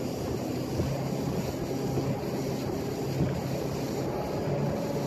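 Duck boat's motor running steadily at speed, a constant drone, with a steady rush of wind and water.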